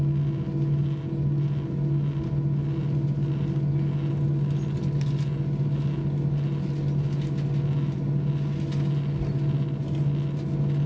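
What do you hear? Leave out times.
Steady cabin drone of a taxiing Airbus A320, heard from a seat over the wing: the jet engines running at taxi power under an even low hum with a few constant higher tones.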